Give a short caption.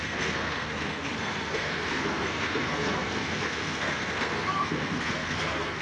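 Continuous rumbling and crackling of concrete and rubble crumbling and falling as a cracked building's broken ground floor gives way during demolition, with indistinct voices in the background.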